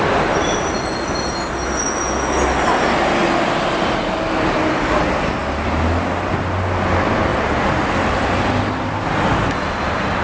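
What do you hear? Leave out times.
Busy city street traffic: cars and a bus driving past close by, a steady mix of engines and tyre noise.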